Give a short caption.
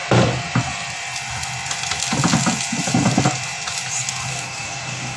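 Omelette frying in a nonstick pan with a steady sizzle, while a silicone spatula scrapes and knocks against the pan as the omelette is folded and pressed.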